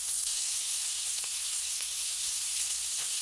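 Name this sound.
frying food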